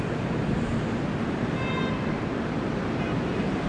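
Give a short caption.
Steady rumble and hiss of distant outdoor traffic noise.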